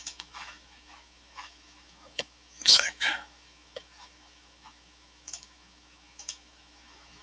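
Sparse computer mouse clicks. One sharp click comes about two and a half seconds in, followed by a louder brief double noise just before three seconds, then a few fainter clicks.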